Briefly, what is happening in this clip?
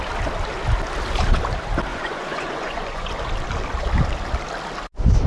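Water running steadily in a creek, an even rushing hiss with small splashy ticks.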